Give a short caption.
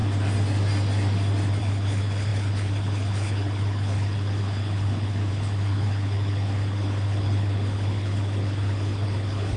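Steady low machine hum, unchanging.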